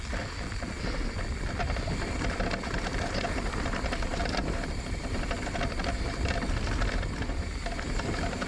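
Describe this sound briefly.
Mountain bike descending a rocky, rooty dirt trail: continuous rattling and clattering of the bike as the tyres roll over rock and dirt, with rushing noise.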